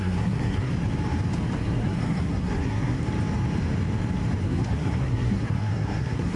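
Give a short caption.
Steady cabin noise of a Boeing 787-8 airliner on approach, heard from a window seat: a constant deep rush of engine and airflow noise with a thin steady whine over it.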